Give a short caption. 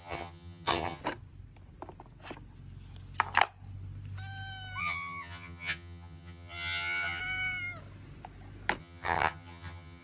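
Several cats meowing over and over, their calls overlapping, as they crowd around their food bowls begging to be fed. Sharp knocks come in between the meows.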